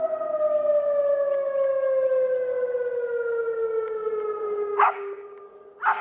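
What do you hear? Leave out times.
Civil defence siren wailing on its monthly test: its pitch falls, rises steeply.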